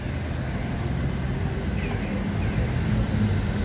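Steady low hum of a motor vehicle's engine running in the street, with faint background voices.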